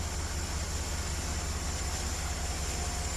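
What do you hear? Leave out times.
Diesel engine of an Amtrak P32AC-DM locomotive running steadily while stopped at a platform: a heavy, unbroken low drone with a steady hum over it.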